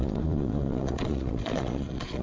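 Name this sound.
skateboard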